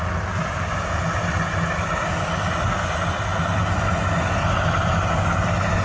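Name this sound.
combine harvester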